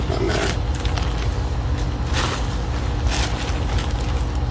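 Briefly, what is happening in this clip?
Plastic bags crinkling and rustling as potting mix is scooped and poured into a plastic grocery bag.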